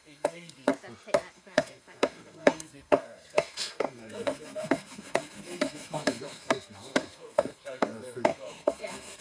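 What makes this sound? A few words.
knife on wood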